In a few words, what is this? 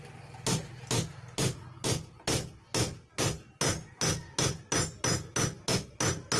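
hammer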